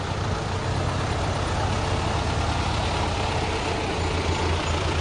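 Engine of a lifted, mud-tyred off-road 4x4 running low and steady as it creeps past at walking pace.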